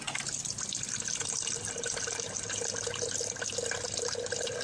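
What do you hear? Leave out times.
Oily water poured from a plastic bucket onto hydrophilic filter fabric and draining through it, trickling into a glass jar below. A few knocks come as the pour starts.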